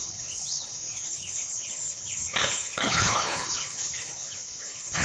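Pigs in their pens grunting and calling, with loud cries about two and a half seconds in and a short one just before the end.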